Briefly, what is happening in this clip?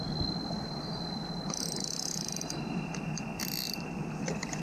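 Spinning reel being cranked in slow spells while playing a hooked tarpon, with short bursts of high hiss and a single sharp click.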